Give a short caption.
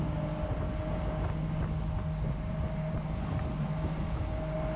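Motorboat engine running at high trolling speed, with a steady hum that holds one pitch. Wind buffets the microphone and the boat's wake rushes past.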